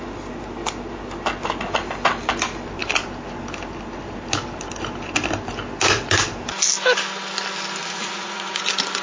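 Light clicks and knocks of 3D-printed plastic jet-engine parts being handled and pushed together, irregular throughout, with a quick run of louder clicks about six seconds in.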